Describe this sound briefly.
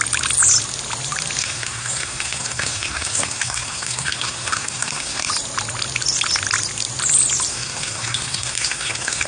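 Water pouring steadily in a thin stream into a round water basin, splashing and trickling as the basin overflows into a puddle.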